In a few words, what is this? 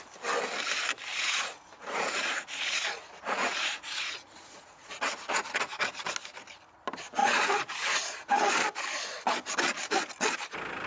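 pickup truck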